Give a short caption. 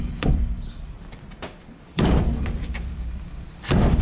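A boot kicking the tyre of a Holden Commodore's alloy wheel that is seized to the brake rotor, to knock it free.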